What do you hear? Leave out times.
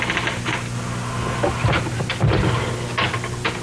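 Typewriter keys striking in irregular clacks.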